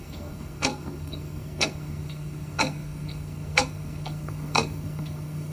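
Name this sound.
clock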